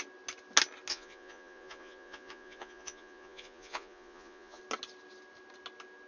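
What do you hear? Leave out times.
Light clicks and clinks of a utensil against dishes and a food container as a meal is served into a bowl.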